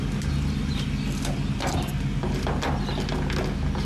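Folding pocket knives being handled and set down on a diamond-plate metal sheet: a few light clicks and knocks, the sharpest about two seconds in, over a low steady hum.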